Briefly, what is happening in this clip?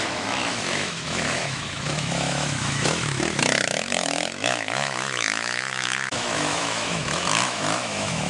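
Enduro motorcycle engines revving hard as several bikes ride past one after another on a dirt track. The pitch keeps rising and falling with the throttle and gear changes.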